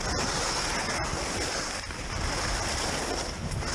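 Skis hissing and scraping over the snow during a downhill run, with wind rushing over the microphone.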